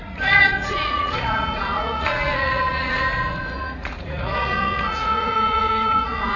Ketagalan Boulevard, Zhongzheng District - Protest
Self-Help Association of speech, Sony PCM D50 + Soundman OKM II
Taipei City, Taiwan, 18 August 2013